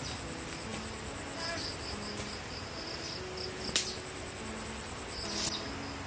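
Insects calling: a high, fast-pulsing trill that breaks off for about a second mid-way and then resumes, over a slower repeated chirp of a second insect. There is a single sharp click about four seconds in.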